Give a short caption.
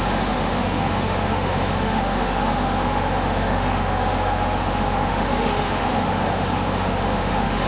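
Tour boat's engine running steadily with a low drone, over the hiss of water washing past the hull.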